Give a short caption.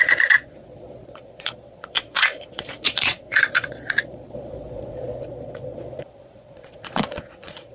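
Small plastic glitter containers being handled.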